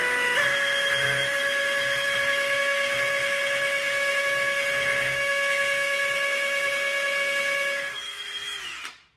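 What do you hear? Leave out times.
DeWalt 18V cordless drill boring a fixing hole into a brick wall: it starts up.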